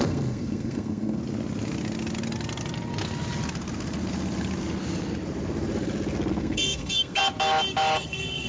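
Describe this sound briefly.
Motorcycles rumbling past one after another in a procession, engines running steadily.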